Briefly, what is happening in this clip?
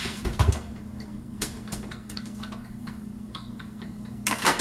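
Things being moved about on pantry shelves: scattered light clicks and knocks of containers and packages.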